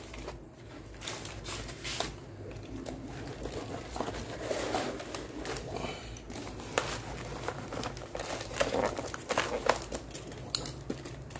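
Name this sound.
cardboard box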